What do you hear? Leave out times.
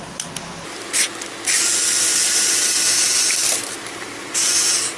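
Black+Decker cordless screwdriver whirring in four separate runs.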